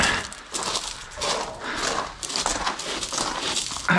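Footsteps on loose gravel at a walking pace, a run of short crunching steps.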